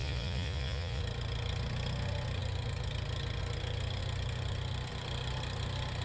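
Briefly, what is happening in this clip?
Tractor engine running steadily close up as the tractor drives slowly.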